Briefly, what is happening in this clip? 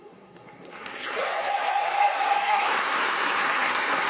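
A steady held tone fades under.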